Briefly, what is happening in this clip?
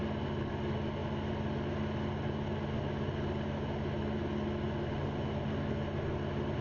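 Piper J3 Cub's engine and propeller running steadily in flight, a constant drone with no change in pitch, over a broad rush of air.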